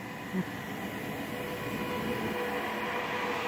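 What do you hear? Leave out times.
NSB El 18 electric locomotive and its passenger coaches running past along a station platform, the rail noise growing louder as the train comes alongside.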